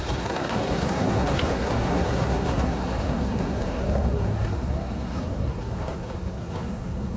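Toyota Hilux pickup driving slowly over loose river gravel, its tyres crunching and popping stones under the engine's low rumble. It is loudest as it passes close by and then fades as it pulls away.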